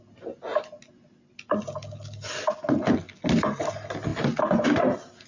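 Clattering and knocking of objects handled right next to the microphone, a few scattered clicks at first, then a dense, louder run of knocks from about one and a half seconds in.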